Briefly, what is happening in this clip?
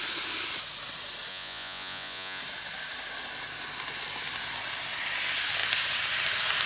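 N gauge model train (Keikyu New 1000 series) running on model track: a hissing whir of wheels and motor that swells and fades as the cars pass.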